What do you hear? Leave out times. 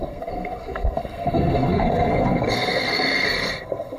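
Scuba diver breathing through a regulator underwater: a short hiss on each inhale.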